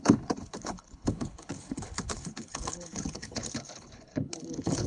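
A freshly landed snapper flapping on the fiberglass deck of a small boat: a run of irregular slaps and knocks.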